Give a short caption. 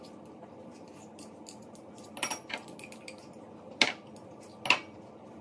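Metal spoon scooping curry paste from a jar and scraping and tapping it into a ceramic bowl: a few light clinks.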